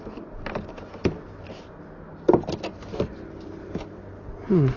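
An old violin case being handled: several sharp clicks and knocks from its lid and metal latch. Near the end there is a short squeak that falls in pitch.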